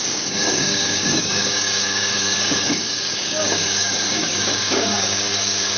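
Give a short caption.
Automatic wire soldering machine running: a steady hum under a constant high hiss.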